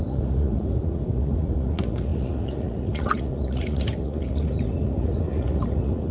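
Water lapping and dripping around a small wooden boat over a steady low rumble, with a few light clicks about halfway through and brief high chirps.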